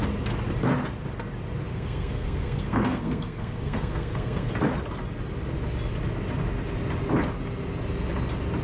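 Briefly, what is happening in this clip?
Takeuchi compact excavator's diesel engine running steadily as it digs out riprap rock.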